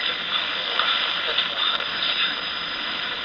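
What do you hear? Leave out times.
Portable shortwave radio receiver's loudspeaker playing a weak shortwave broadcast that is mostly static hiss.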